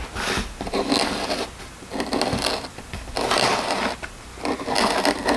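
A pointed metal scribe scratching a circle into a clear Lexan polycarbonate sheet in a series of short scraping strokes, scoring out a gear blank.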